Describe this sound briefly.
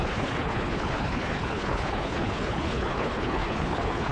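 Steady rushing of Nachi Falls, the constant roar of falling water heard from the path close below the falls.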